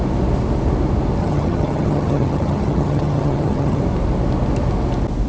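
Strong blizzard wind buffeting the microphone: a steady, heavy low rumble of gusting wind. Near the end it gives way to a lower, steadier rumble.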